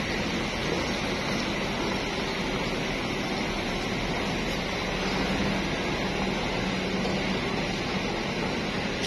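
Diesel engine of a large coach bus running as the bus pulls slowly across a gravel lot, a steady hum with a faint low tone.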